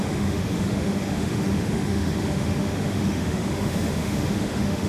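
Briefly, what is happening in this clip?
Steady low mechanical drone with a constant hum, unchanging throughout.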